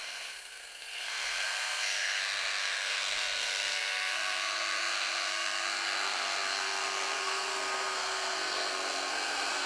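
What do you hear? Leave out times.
Flex 24V cordless jigsaw on high speed with orbital action off, cutting yellow pine with a multi-purpose blade.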